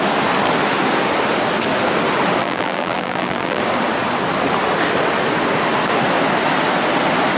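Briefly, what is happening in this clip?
Steady rushing of a shallow creek flowing over rocks and through riffles.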